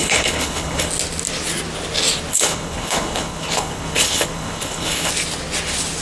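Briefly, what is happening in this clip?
Tape seal being peeled and torn off a cardboard tea tub, with irregular crackles, scrapes and taps of paper and cardboard as the lid is worked off.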